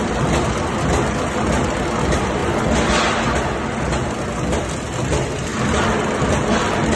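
V-bottom flat-bottom paper bag making machine running: a steady, dense mechanical clatter and rush of rollers and moving paper web, with a brief louder hiss about three seconds in.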